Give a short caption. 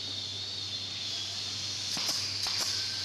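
Steady high-pitched whine of running shop machinery with a low hum underneath.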